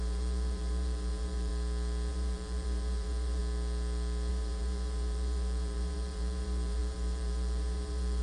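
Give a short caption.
Steady electrical mains hum: a deep, constant buzz with a ladder of higher overtones, unchanging and with nothing else heard over it.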